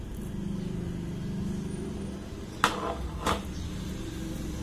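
Metal spoon tapping twice, about two-thirds of a second apart, while melted chocolate is spooned into a mold, over a steady low rumble.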